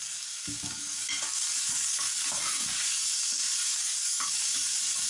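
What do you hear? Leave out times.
Chopped onions sizzling in hot oil and ghee in a pressure cooker while a spatula stirs them, with clicks and scrapes of the spatula on the metal.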